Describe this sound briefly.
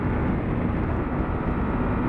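Honda CB600F Hornet's inline-four engine, fitted with an Atalla 4x1 aftermarket exhaust, running at steady cruising revs under heavy wind noise at road speed.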